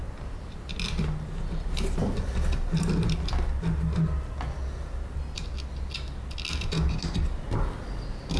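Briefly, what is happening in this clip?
Scattered light clicks and scrapes of hand work: stranded copper speaker wire being fed into a screw terminal block on an amplifier circuit board, and a small screwdriver working the terminal screw.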